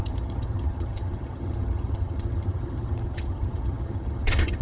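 A few small wooden astrology dice rattling and clicking together while shaken in a cupped hand, then tossed onto cards on a table with a louder clatter near the end.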